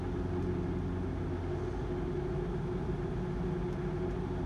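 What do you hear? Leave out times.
Cabin noise of a Bombardier Q400's Pratt & Whitney PW150A turboprop engines and six-bladed propellers in the climb, heard from a seat beside the engine: a loud, even drone with a steady low propeller hum.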